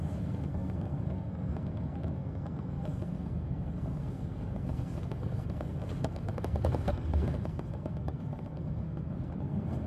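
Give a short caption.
Caterpillar C13 ACERT diesel engine of an MCI D4500CL coach, heard from inside the bus while it is under way. The engine note climbs.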